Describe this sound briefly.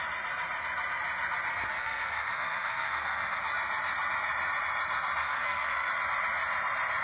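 HO scale model steam locomotive and train running along layout track: a steady rushing, rattling noise of wheels on rails.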